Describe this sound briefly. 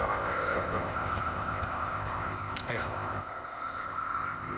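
Outdoor field sound of boats under way on open water: a steady low engine rumble under wind and water noise.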